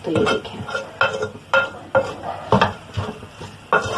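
A spoon stirring cooked fusilli macaroni in a metal pot. It scrapes through the pasta and knocks against the pot's sides with several sharp clinks.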